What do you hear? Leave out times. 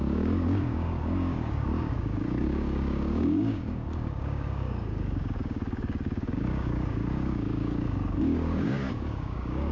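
Single-cylinder four-stroke engine of a Honda CRF450RX dirt bike heard close from the rider's seat, revving up and down as it rides, with a few brief dips as the throttle closes.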